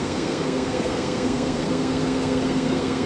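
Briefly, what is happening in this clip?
Steady mechanical drone of trains in a railway station, with a few held low tones.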